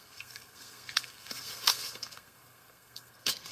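Cardboard shipping box being handled and opened: a few short crackles and scrapes of cardboard and packing tape, two of them close together near the end.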